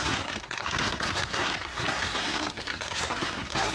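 A bag being rummaged through: steady crinkling and rustling with many small clicks and crackles as things are pushed around inside it, in a search for a missing item.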